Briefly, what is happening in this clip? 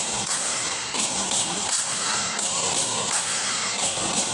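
Several pairs of tinikling poles being knocked on a wooden gym floor and clapped together, sharp knocks repeating in a fast, steady rhythm.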